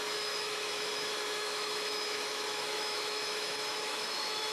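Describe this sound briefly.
Oster electric hand mixer running with its beaters in a cup, whipping instant coffee, sugar and hot water into foam.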